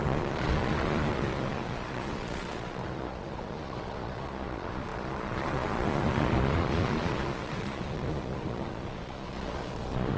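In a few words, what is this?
ocean waves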